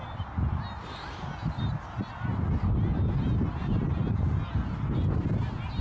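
Wind buffeting the microphone in uneven low gusts, with faint short high-pitched calls in the distance.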